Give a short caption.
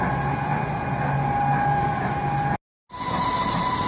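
Haas TL-3B CNC lathe running, its spindle and two-speed geared headstock giving a steady whine over mechanical noise.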